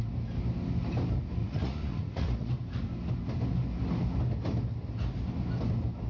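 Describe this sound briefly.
JR 103-series electric train running at a steady speed, heard from inside the car: a constant low hum under a rapid scatter of wheel clicks over the rail joints.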